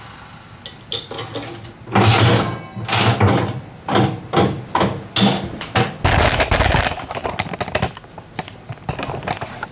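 Aristocrat Elite penny slot machine's mechanical reels clunking to a stop one after another over a few seconds, followed by a long run of quick light clicks.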